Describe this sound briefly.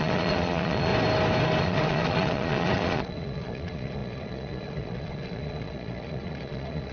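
Metal lathe running under power while machining a steel part, with a steady whine over the rumble of the motor and gears.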